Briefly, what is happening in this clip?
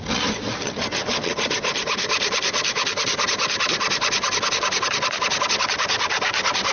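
Silky Big Boy folding saw cutting through a dead but solid log, in fast, even back-and-forth strokes that rasp steadily.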